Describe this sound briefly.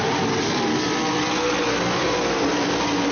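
A pack of dirt modified race cars' V8 engines running together on the track, a steady loud drone whose pitch wavers up and down as the cars circle.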